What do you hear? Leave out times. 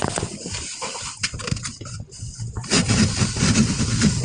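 Irregular scraping, crackling and rustling noises close to the microphone.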